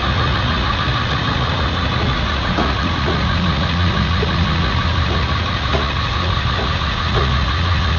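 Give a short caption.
School bus engine running from inside the cab as the bus drives slowly forward, its low drone shifting a couple of times.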